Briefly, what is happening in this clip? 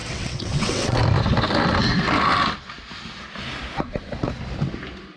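Caver working through a tight rock squeeze: a loud stretch of scraping and rustling as body and gear rub against the rock.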